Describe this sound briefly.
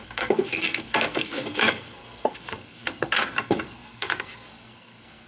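Wooden slats of an IKEA Luröy slatted bed base knocking and clattering as they are lifted and handled. The knocks come in irregular bunches.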